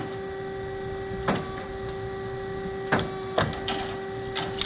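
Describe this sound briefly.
Hydraulic tube-bending machine running with a steady whine.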